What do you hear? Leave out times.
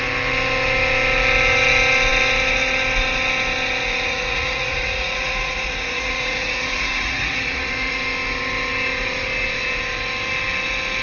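Align T-Rex 250 electric RC helicopter hovering, its motor and rotor making a steady whine that wavers slightly in pitch.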